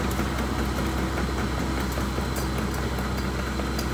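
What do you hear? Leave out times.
Komatsu compact excavator's diesel engine running steadily as the machine works.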